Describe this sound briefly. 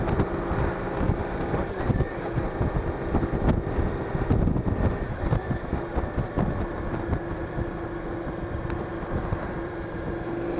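A cruiser motorcycle's engine running under way, heard from the handlebar along with rumbling wind on the microphone.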